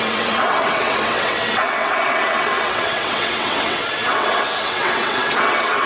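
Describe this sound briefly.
CNC beam drilling line working a steel beam.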